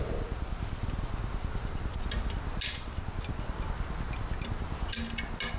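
Small clicks and handling sounds from a motorcycle horn's wiring connectors being worked by hand, with a few sharp clicks scattered through, over a steady low hum.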